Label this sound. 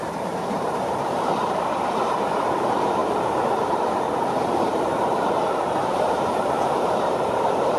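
steam train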